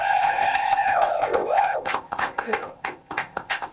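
A long high whoop of cheering, held and then dipping and rising again, followed by a few people clapping for about two seconds.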